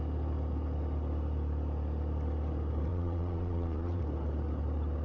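A two-wheeler's engine running steadily while riding along, with wind rushing over the microphone as a low, continuous rumble.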